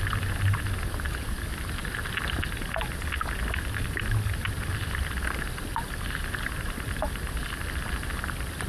Kaliningrad, Russia, underwater
another point od underwater sound exploration
Kaliningrad, Kaliningradskaya oblast, Russia, 7 June 2019, ~11:00